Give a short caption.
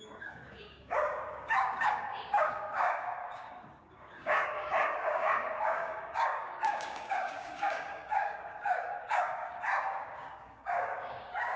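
Dog barking over and over as it runs an agility course.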